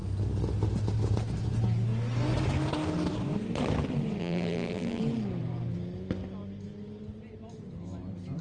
Soundscapes > Other
Wildcards Drag Race 2025
Left: DPA 4055 Kick-Drum Microphone Right: AUDIX D6 Portable audio recorder: Sound Devices MixPre-6 II Sounds like a gunshot, but it is actually from the same race event, where cars make this kind of noise when pushed to the limit for better acceleration. Only minimal processing applied: Reaper: Item -> Item processing -> Explode multichannel audio or MIDI to new one-channel items Pro Tools: REQ 2; Pro-Q 4; L2; Free Pan; Free Meter Wildcards Drag Race, which took place on August 17, 2025, in Estonia, on the grounds of the former military airfield in Klitsi. I carried out several tests with different microphones and various setups. This particular clip was made using one specific configuration.
Race, Drag